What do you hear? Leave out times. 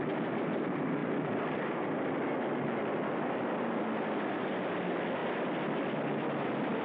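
Sustained, dense battle noise of rapid machine-gun fire, steady in level throughout, on an old sound-film track with no high end.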